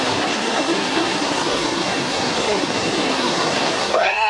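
Steady rush of a fast whitewater river below. Near the end, a short high-pitched yell rises and holds for about half a second.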